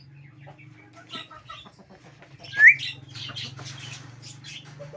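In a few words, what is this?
parakeet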